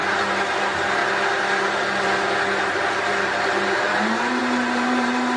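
Vitamix Professional Series 500 blender running loudly, its motor whining steadily as the blade churns a half-full container of warm water. About four seconds in, the motor's pitch steps up as the speed dial is turned higher.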